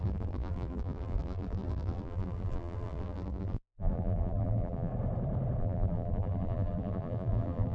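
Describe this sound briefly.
Moto Guzzi V-twin motorcycle under way, engine running steadily with wind and road noise.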